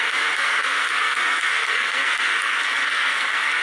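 Audience applauding steadily, a dense, even clapping that carries on without a break.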